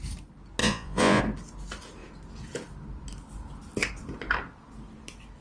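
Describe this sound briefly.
Scissors cutting a paper pattern piece: a few sharp snips and clicks.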